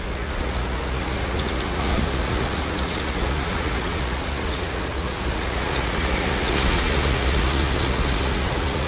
白沙灣, 石門區德茂里 - at the seaside
at the seaside, Sound of the waves, Bird sounds